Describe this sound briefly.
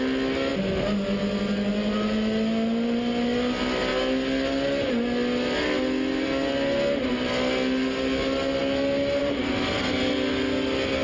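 Touring race car engine heard from inside the cockpit at racing speed. Its pitch rises under acceleration and falls away, with sudden drops at gear changes.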